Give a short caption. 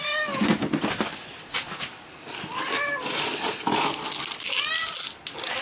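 Hungry house cats meowing over and over for their dinner, about four drawn-out, wavering meows, while a plastic scoop rattles through dry cat kibble in a plastic tub.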